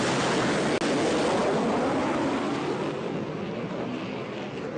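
Jet engine of a jet-powered school bus dragster running at full power with its afterburner lit as it launches down a drag strip: a steady rushing roar that fades over the last couple of seconds as the bus moves away.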